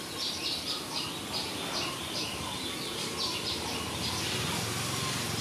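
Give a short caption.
Birds chirping.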